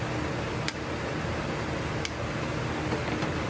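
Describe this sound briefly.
Steady kitchen hum with a plastic spatula working wet vegetable batter in a stainless steel bowl: a couple of light clicks.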